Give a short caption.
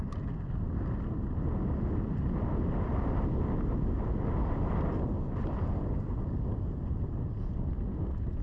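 Steady wind rush buffeting the camera microphone as a mountain bike rides down a dirt trail, mixed with low rumble from the bike over the ground.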